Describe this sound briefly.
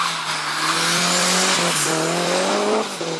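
A sprint car accelerating hard through a bend on wet asphalt and past, its engine revving with rising pitch over loud tyre noise on the wet surface.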